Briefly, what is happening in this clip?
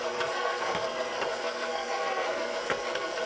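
KitchenAid stand mixer running steadily on low speed, its motor humming and the wire whisk turning in the stainless steel bowl.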